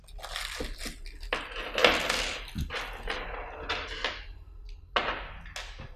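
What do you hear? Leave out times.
Thin plastic packet crinkling as it is opened, with small metal bolts, screws and keys clinking and being set down on a wooden tabletop in a series of irregular clicks.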